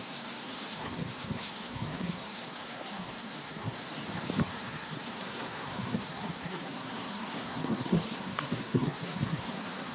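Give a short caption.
Insects trilling steadily and high-pitched with a fast, even pulse, over faint outdoor background, with scattered soft low thumps.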